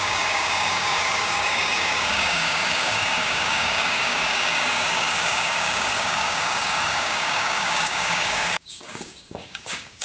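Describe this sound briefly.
Electric heat gun blowing hot air steadily.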